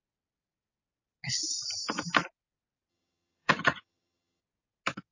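Computer keyboard keys clicking in short clusters of two or three presses as a router command is deleted and retyped, with a brief hiss about a second in.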